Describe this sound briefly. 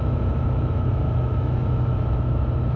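Single-engine light aircraft's engine and propeller droning steadily, heard from inside the cockpit during the approach to land, with a steady high tone above the drone.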